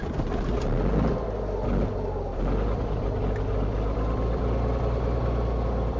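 Hot start of a Beechcraft A36 Bonanza's Big Bore Continental six-cylinder engine, heard from inside the cabin. The engine catches quickly after cranking, runs a little unevenly for a couple of seconds, then settles into a steady idle about two and a half seconds in.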